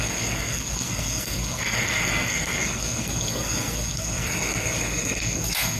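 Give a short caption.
Gas fire pit table burning with a steady soft hiss.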